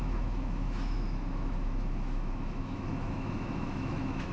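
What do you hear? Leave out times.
Inside a London suburban electric train running along the track: a steady rumble of wheels and motors.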